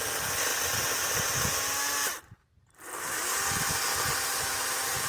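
Kobalt 40V Max battery chainsaw running as it cuts small branches, in two trigger pulls: the motor stops abruptly a little over two seconds in and spins back up about half a second later. The user suspects it is starting to lose power as the 5 amp-hour battery runs down.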